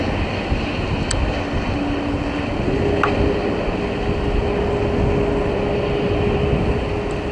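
Wind and water noise on open water, with a steady low hum that sets in about two and a half seconds in and holds, and a couple of faint ticks.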